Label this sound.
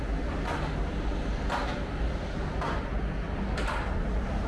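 footsteps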